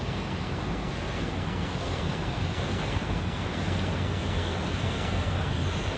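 Steady wind buffeting the microphone over rushing water, with a low, even engine rumble from boats underneath.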